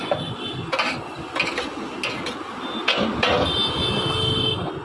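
A metal spatula scraping and clanking against a wide black metal pan as a big batch of fish eggs is stir-fried, with several sharp strikes at uneven intervals.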